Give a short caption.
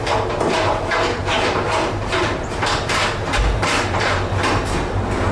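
Sheet-metal clunks, scrapes and rattles from an electric garage heater's housing as it is handled and shifted on its ceiling bracket.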